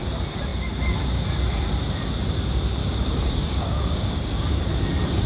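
Steady outdoor background noise: a low rumble under a constant high drone, with a few faint short chirps about a second in.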